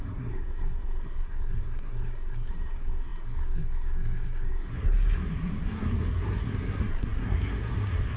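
Scania OmniLink city bus heard from inside while it runs: a steady low engine rumble, joined about four and a half seconds in by a steady whine from the drivetrain.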